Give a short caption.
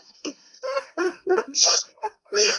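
A man laughing hard, in rapid, breathy bursts.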